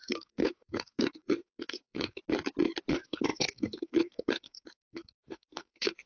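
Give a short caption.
Close-miked crunching and chewing of hard Juhu nakumatt edible clay chunks.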